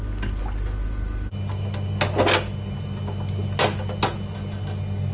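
Wooden spatula stirring chicken wings in sauce in a nonstick wok, giving four sharp clacks against the pan in the middle of the stretch, over a steady low hum.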